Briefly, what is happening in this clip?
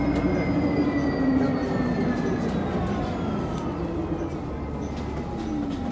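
City bus running, heard from inside: a steady rumble with a drivetrain whine that slowly falls in pitch as the bus slows.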